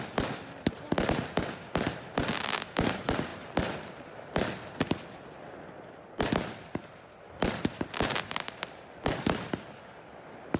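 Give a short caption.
Aerial fireworks bursting in rapid, irregular succession: dense clusters of sharp bangs and pops, with a couple of short lulls.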